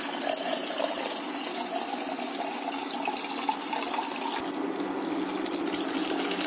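Water running steadily into a cooking pot as it is filled; the flow stops near the end.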